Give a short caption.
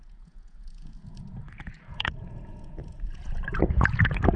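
Underwater sound.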